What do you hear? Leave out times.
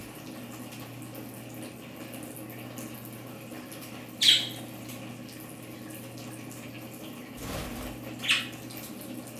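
Water trickling and dripping steadily from a bird-shower ring onto lettuce in a plastic tub, under a low steady hum. Budgerigars give about eight short, sharp calls spread through it, the loudest sounds here.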